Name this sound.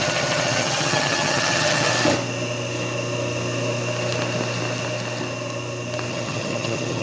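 sewing machine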